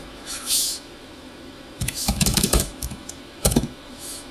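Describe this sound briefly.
Typing on a membrane computer keyboard in irregular bursts of keystrokes with short pauses between them.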